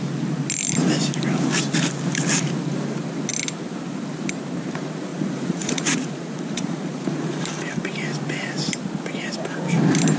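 A few scattered sharp clicks and scrapes of hands handling an ice-fishing rod and small spinning reel, over a steady soft hiss. The loudest click comes about half a second in.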